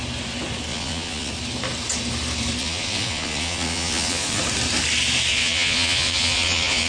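Kato N-scale D51 model steam locomotive running past close by: a hissing whir from its motor and wheels on the rails swells about five seconds in and fades again. There is a single sharp click a couple of seconds before it, over a steady low hum.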